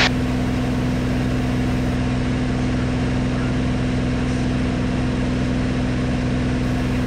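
Steady low drone of the Beechcraft A36 Bonanza's piston engine and propeller in a full-power climb. A light hiss drops away about a third of half a second in.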